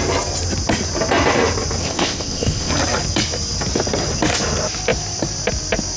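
Knife scraping over a red pomfret and knocking against the metal tray beneath it as the fish is cleaned: scattered sharp clicks with a couple of short scrapes early, then a run of quick, evenly spaced clicks near the end. A steady high insect chirr sounds throughout.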